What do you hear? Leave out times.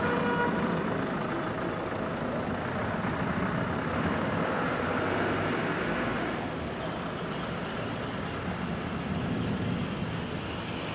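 Crickets chirping in a fast, steady, pulsing trill, over faint background noise.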